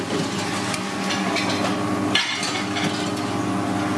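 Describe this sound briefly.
Restaurant kitchen sounds: a steady machinery hum under scattered clinks and knocks of plates and utensils on a steel counter.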